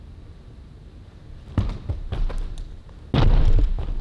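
Feet striking a carpeted gymnastics spring floor as a tumbler sets up a trick: a thud a little under two seconds in, softer steps after it, and a heavy thump of a hard step or takeoff near the end.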